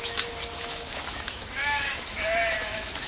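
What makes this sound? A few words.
sheep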